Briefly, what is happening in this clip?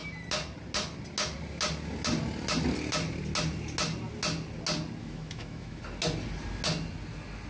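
Steel hammer striking a punch held against a truck's wheel hub nut.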